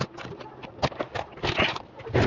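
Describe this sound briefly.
A series of separate knocks and clatters of small objects being handled and set down on a wooden table.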